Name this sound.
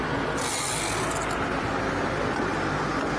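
power tool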